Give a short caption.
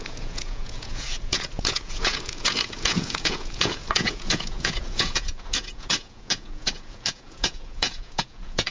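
A metal blade digging and scraping into dry, crumbly red soil in quick, irregular strokes, with loose earth and small stones rattling.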